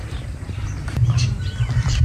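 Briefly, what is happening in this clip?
Crows cawing repeatedly, short harsh calls coming in runs of several at a time, over a low steady hum.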